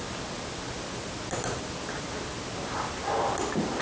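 Computer mouse clicks: a quick double click about one and a half seconds in, then two single clicks near the end, over faint room tone.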